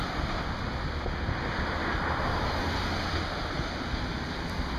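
Steady wash of road traffic on a multi-lane street as cars drive past, with wind rumbling on the microphone.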